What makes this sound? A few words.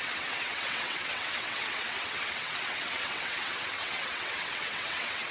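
rain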